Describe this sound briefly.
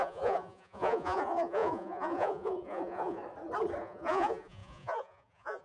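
Rottweiler barking hard in a rapid, overlapping run.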